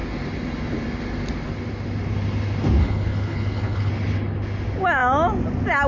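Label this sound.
hum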